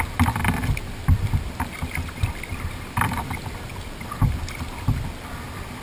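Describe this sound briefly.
Lake water lapping and knocking against the hull of a kayak under way, picked up by a camera on its deck: irregular low knocks over a faint hiss.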